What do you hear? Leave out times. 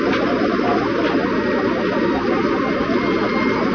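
Steady background hiss with a faint hum, even throughout and with no distinct events.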